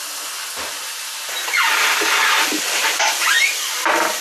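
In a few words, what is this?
pouring soda water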